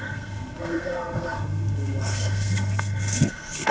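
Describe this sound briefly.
Spoons clinking and scraping in plastic bowls as two people eat noodles, with faint murmured voices and a low hum in stretches.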